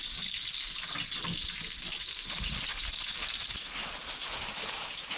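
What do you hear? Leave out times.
Food frying in hot oil.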